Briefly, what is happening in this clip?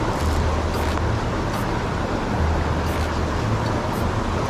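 Mountain stream water rushing steadily over stones close by, with a low intermittent rumble underneath.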